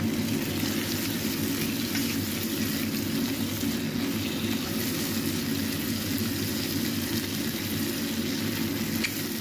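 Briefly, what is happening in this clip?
Chicken pieces in spice paste sizzling in a nonstick frying pan while being stirred with a spatula, over a steady low hum.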